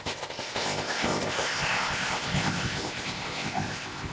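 Gas welding torch flame hissing steadily as it melts aluminium onto a steel bar.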